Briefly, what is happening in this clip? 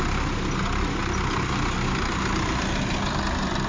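Four-wheel-drive farm tractors' diesel engines running under load as they drag soil and climb a dirt bank, a steady low engine note.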